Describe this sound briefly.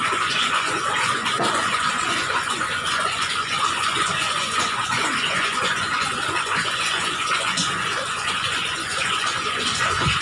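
Steady rushing noise like running water, with a few faint clicks and taps.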